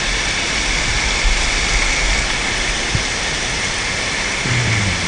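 Steady rushing of a fast creek running over shallow rocky riffles.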